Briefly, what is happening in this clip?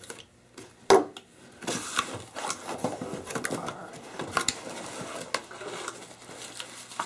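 Cardboard box being handled and opened on a wooden table.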